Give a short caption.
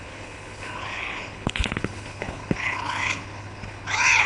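A tortoiseshell Persian cat meowing repeatedly, about five short meows that each rise and fall in pitch, demanding to be let out of the room.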